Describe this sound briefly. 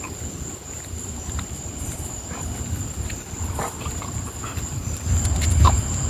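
Steady high-pitched chirring of crickets.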